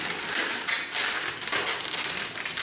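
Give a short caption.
Latex twisting balloons rubbing and scraping against each other as a long black balloon is twisted and wrapped around a cluster of yellow balloon bubbles, giving a string of irregular scratchy rubs and creaks.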